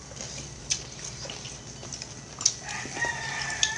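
A rooster crowing once: a long held call starting about three seconds in. A few light clinks of dishes and cutlery come before it.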